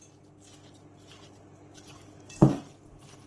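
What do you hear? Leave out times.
A hand squeezing and mixing pounded banana-stem pith in a stainless steel bowl: faint wet squishing.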